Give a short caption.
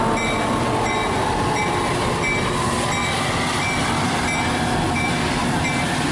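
A Metra commuter train's diesel locomotive and bilevel cars pass at speed, with a train horn and a bell ringing in a steady beat.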